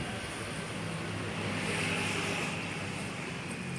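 A passing vehicle: a steady engine-and-road noise that swells to its loudest about halfway through and then fades.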